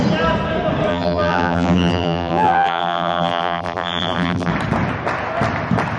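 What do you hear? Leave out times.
Live floorball play in a sports hall: frequent sharp clacks of sticks on the plastic ball and on each other, sneakers squeaking and pattering on the court floor, and players shouting to one another, all echoing in the large hall.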